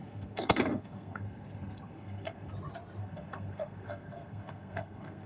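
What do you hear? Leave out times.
Small metal clicks and ticks from handling a braided flexible hose and its fittings under an electric water heater.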